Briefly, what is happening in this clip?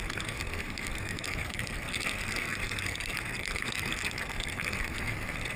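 Skis sliding over snowy avalanche debris: a faint, even hiss with many small scratchy crackles.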